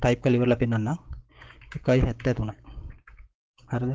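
Typing on a computer keyboard, a run of quick key clicks, entering values into a spreadsheet, after a few spoken words at the start.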